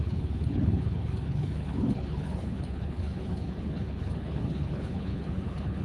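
Steady low rumble of a car's engine and tyres heard from inside the cabin as the car moves through traffic.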